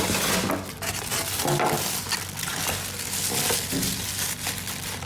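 Plastic food bags rustling and crinkling and white styrofoam clamshell boxes being handled and snapped shut as biryani is packed into them by hand, in a series of short irregular rustles and clicks.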